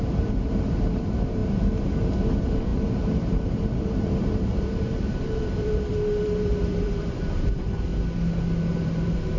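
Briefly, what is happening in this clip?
Boeing 737-700's CFM56 turbofan engines running at taxi power, heard from inside the cabin: a steady rumble under a humming whine. The whine's pitch dips slightly.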